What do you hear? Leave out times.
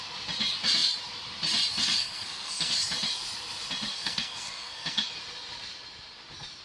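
A freight train hauled by an EF81 electric locomotive passing close by.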